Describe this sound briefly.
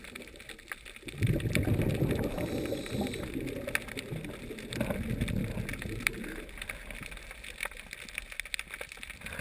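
Underwater sound heard through a camera housing.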